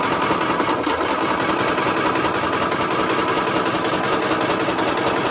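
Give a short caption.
Scattered light clicks and knocks of hand work among the wiring.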